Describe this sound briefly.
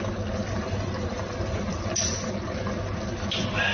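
Chicken adobo simmering in a pot, a steady bubbling of the sauce.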